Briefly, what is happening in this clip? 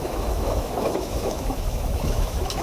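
Wind and water rushing past a small sailboat's hull.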